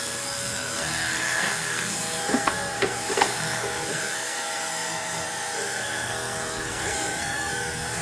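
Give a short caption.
Andis five-speed electric pet clipper running steadily while clipping a small dog's coat, with a few brief clicks in between.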